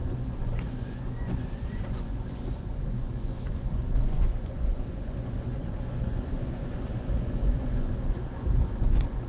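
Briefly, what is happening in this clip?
Car driving through city streets, heard from inside the cabin: a steady low rumble of engine and tyre noise, swelling louder now and then, as over bumps and cracks in the road.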